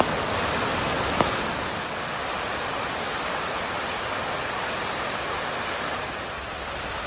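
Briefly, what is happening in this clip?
Rain falling in a forest.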